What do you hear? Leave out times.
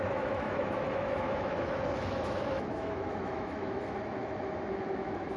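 Inside an SNCF Z5300 electric multiple unit under way: steady whine of the traction motors and gearing over running and rail noise.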